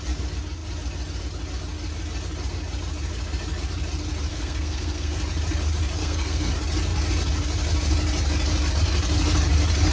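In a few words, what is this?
truck engine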